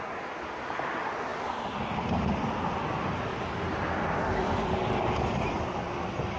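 A vehicle passing by: its road noise swells over a few seconds, holds, then fades away, with a low thump near the loudest point.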